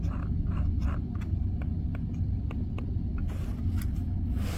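Scroll wheel of a Logitech Pebble Mouse 2 M350s being rolled, giving quiet, irregular light ticks over a steady low hum. A short hiss comes about four and a half seconds in.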